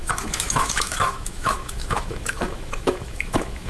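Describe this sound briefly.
Close-miked eating: steady chewing and crunching with wet mouth clicks.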